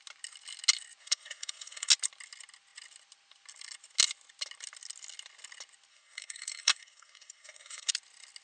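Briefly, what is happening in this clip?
Hands unfastening and removing a loudspeaker from a vintage tube amplifier cabinet: quick, irregular small metal clicks, rattles of screws and nuts, and scraping and rubbing of parts.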